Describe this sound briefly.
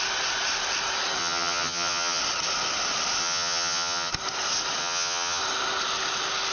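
Cordless DeWalt brushless drill spinning a wire brush against a Briggs and Stratton single-cylinder cylinder head, a steady scouring hiss over the drill motor's whine while the head is cleaned. The whine drops out and comes back a few times.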